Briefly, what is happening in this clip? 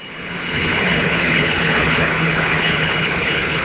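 Cessna Citation XLS business jet's twin turbofan engines running with a steady high whine over a low rumble.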